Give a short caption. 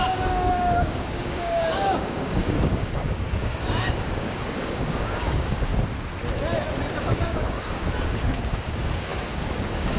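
Whitewater rushing and splashing around an inflatable raft running a river rapid, with wind buffeting the microphone. A few brief voices call out now and then.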